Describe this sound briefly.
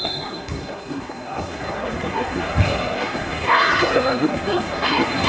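A ball being kicked and bouncing on a wooden sports-hall floor during a youth indoor football game. Players and spectators shout and call throughout, echoing in the hall.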